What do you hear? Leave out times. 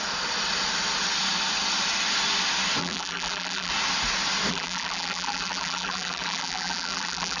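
GWR 4575-class small prairie tank engine 5541 working a train.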